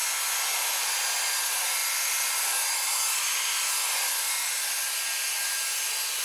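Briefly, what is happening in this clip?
Electric heat gun blowing steadily, warming a tight-fitting scooter tire to soften the rubber so it can be worked onto the rim.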